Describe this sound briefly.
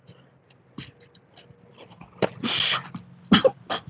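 Phone microphone handling noise as the phone is turned in the hand.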